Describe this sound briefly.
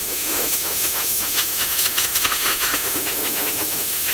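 Compressed-air blow gun hissing continuously, surging and easing as the nozzle is swept around, blowing rinse water off a car's engine bay to dry it after washing.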